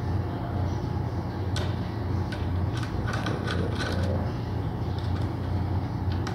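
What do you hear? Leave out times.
Irregular small metallic clicks and ticks as the stroke adjustment is unscrewed and worked out of an HHS DDL cold glue head, over a steady low hum.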